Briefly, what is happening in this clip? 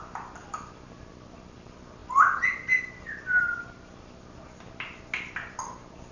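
African grey parrot whistling: a note that rises into a held tone.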